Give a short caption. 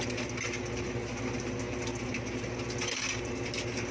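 Dishes clinking and clattering now and then in a stainless steel sink as they are washed by hand, five or six short clatters spread through, over a steady low hum.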